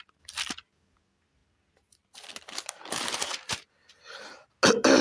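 Pages of a Bible being turned: a few soft paper crackles, then a longer rustle about halfway through. Near the end comes a short, louder vocal sound.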